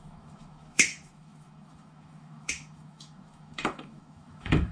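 Wire cutters snipping through the RC car's brushless motor wires to cut off the old bullet-connector ends: four sharp clicks spread over the few seconds, the first the loudest.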